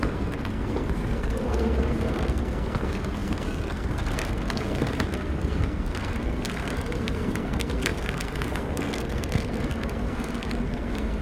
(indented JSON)
{
  "title": "parquet floor Kunst Historische Museum, Vienna",
  "date": "2011-06-03 16:05:00",
  "description": "wonderful creaky old parquet floor of this grand Museum",
  "latitude": "48.20",
  "longitude": "16.36",
  "altitude": "194",
  "timezone": "Europe/Vienna"
}